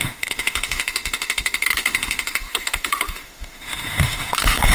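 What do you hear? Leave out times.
Dry grass rustling and crackling as gloved hands grab and pull at it close to the microphone.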